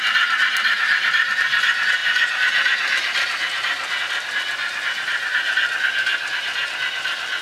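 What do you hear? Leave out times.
Model railway trains running on the track.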